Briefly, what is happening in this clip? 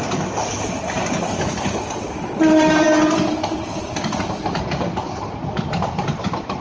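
GT18LA2 diesel-electric locomotive hauling a freight train past.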